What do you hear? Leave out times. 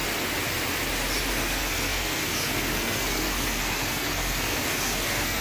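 River water rushing steadily over rocks and a concrete weir.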